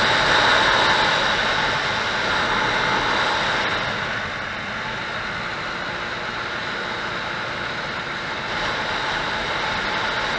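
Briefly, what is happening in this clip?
Scooter being ridden at speed, heard through a helmet-mounted camera: wind rushing over the microphone with the scooter's engine running underneath.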